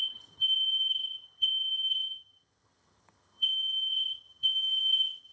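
Smoke and carbon monoxide alarm going off in smoke-alarm mode, triggered by test smoke from a fog machine. It gives loud, high-pitched beeps in the temporal-three pattern: three beeps about a second apart, a pause of about a second, then three more. Each beep trails off in a short echo.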